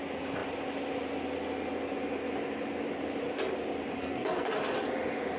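Hyundai crawler excavator's diesel engine running steadily while it digs. There is a single clank about three seconds in, then a louder clatter of the bucket against soil and stones about a second later.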